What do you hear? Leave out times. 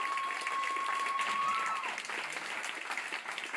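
Audience clapping throughout.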